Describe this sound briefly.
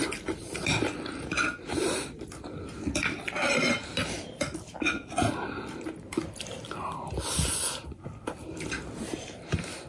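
A plastic spoon scraping and clicking against a plate of rice as a person scoops biryani, with chewing in between. The sounds are irregular and short, with no steady rhythm.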